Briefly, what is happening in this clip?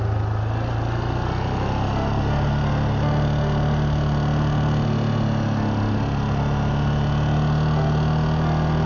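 Yamaha Serow 250's air-cooled single-cylinder four-stroke engine running as the bike rides along.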